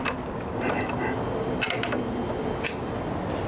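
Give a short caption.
Yamaha SR400's 399 cc single-cylinder four-stroke being kick-started.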